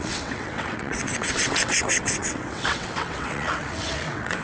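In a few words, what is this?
cat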